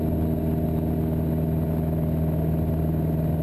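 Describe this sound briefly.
Piper PA-28-181 Archer II's four-cylinder Lycoming O-360 engine and propeller running loud and steady at takeoff power, heard from inside the cockpit through the takeoff roll and climb-out.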